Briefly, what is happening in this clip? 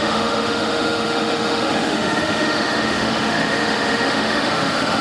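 Self-propelled ZM2 harvester lifting a first-year crop: its engine and lifting machinery running steadily, with a steady hum and a couple of high, even whines over the clatter.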